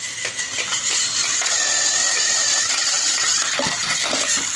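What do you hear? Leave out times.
Several battery-powered plastic toy train engines running, their motors and gears whirring with a fast rattling clatter.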